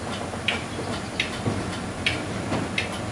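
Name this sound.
ticking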